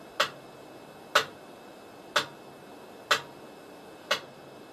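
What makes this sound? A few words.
metronome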